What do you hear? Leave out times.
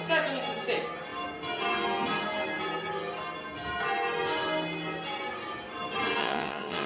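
Church bells being change-rung in a tower, heard from the ringing chamber below: a continuous, even run of overlapping bell strikes, one bell after another.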